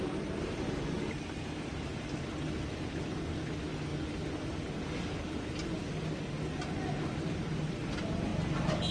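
Chicken kebab pieces deep-frying in hot oil in a steel karahi: a steady sizzling and bubbling crackle.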